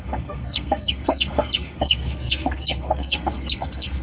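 Newly hatched native chicken chicks peeping: a steady run of high, short peeps that slide down in pitch, about three a second.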